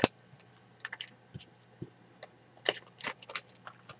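Small clicks and crinkling rustles of craft packets being handled on a tabletop. They come in short clusters: right at the start, about a second in, and a busier run about three seconds in.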